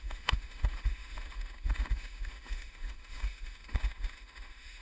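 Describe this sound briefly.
Running footsteps over sand and debris, picked up by a body-worn camera along with wind and rubbing on its microphone, with a few sharper knocks.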